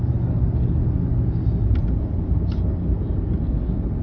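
Steady low rumble of engine and tyre road noise inside a moving vehicle's cab at about 25 mph.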